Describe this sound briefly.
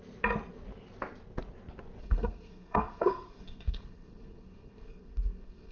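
Wooden rolling pin working floured dumpling dough on a wooden board, with a series of irregular knocks and taps of wood on wood.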